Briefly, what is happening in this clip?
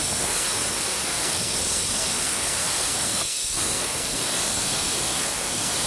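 ESAB Cutmaster 70+ plasma cutter with a gouging nozzle, gouging a metal plate: the plasma arc and air give a loud, steady hiss.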